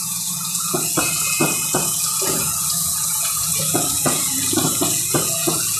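Golden-brown chopped onions frying in hot mustard oil in a kadhai over a low flame: a steady soft sizzle with scattered small crackles, as ground coriander, turmeric and red chilli are added.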